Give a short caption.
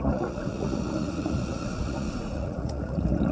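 Water gurgling and churning without a break.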